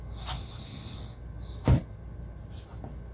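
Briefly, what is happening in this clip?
Kitchen knife cutting a raw potato in half on a plastic cutting board.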